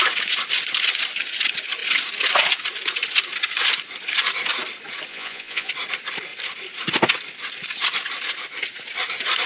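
Bahco piano wire cutters snipping through fine metal sieve mesh: an irregular run of small, sharp clicks, with a few louder snips about two and six and a half seconds in.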